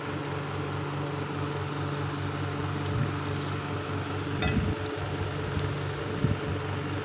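A fan running steadily with a low hum, with a few brief clicks, the loudest about four and a half seconds in.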